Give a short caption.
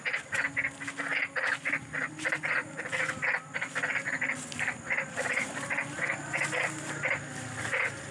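Frogs croaking: many short, rapid calls overlapping in quick irregular succession, over a lower wavering drone.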